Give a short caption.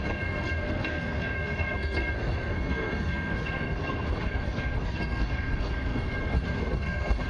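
CN mixed freight train rolling past: hopper cars, a boxcar and tank cars rumbling and clattering over the rail joints. A level-crossing bell rings steadily over the rumble.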